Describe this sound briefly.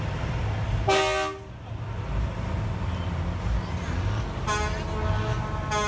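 Semi-truck air horns blowing over the low rumble of slow-moving diesel rigs.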